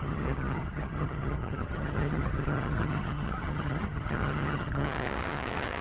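Jump plane's engine and slipstream rumbling steadily through the open door. About four and a half seconds in, a loud wind rush on the camera microphone as it is held out in the slipstream, cutting off suddenly near the end.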